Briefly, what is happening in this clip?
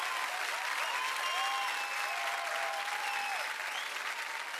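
Studio audience applauding and cheering, with shouts and high calls over the clapping.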